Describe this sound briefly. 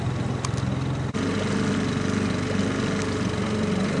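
Small outboard motor of a coaching launch running steadily.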